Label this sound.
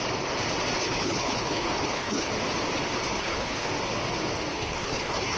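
rain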